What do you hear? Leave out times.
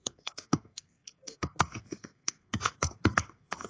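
Typing on a computer keyboard.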